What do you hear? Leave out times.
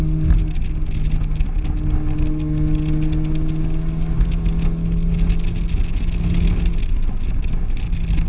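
Volkswagen Golf R's turbocharged four-cylinder engine heard from inside the cabin at track speed, over steady wind and tyre noise.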